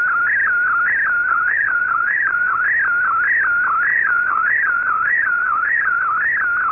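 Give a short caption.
Slow-scan television (SSTV) image signal received on shortwave: a warbling audio tone pulsing in a fast regular rhythm, each pulse one scan line of a picture being sent.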